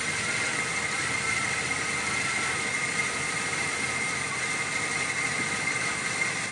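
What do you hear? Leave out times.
Cadillac Northstar V8 idling, heard in several takes that cut abruptly one to the next.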